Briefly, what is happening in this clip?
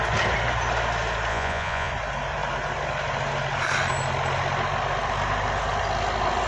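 Bucyrus cable dragline's diesel engine running steadily as it works its bucket, with a few sharp knocks.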